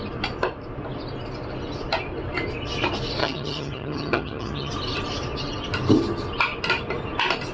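Irregular light clicks and knocks of a plastic spoon tapping and scraping on a plate as pieces of ripe jackfruit are slid off into a glass jar.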